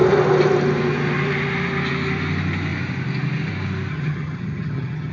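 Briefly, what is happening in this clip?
A motor vehicle driving past.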